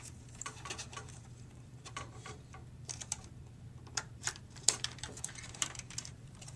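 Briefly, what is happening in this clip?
Irregular small clicks and taps of plastic cable connectors and the metal case of an old Dell desktop computer as cables are worked loose by hand, over a low steady hum.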